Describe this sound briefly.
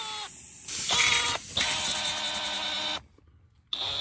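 Cordless drill running in short bursts with sudden stops as it drives a Slime plugger bit and plug strip into a car tyre's tread.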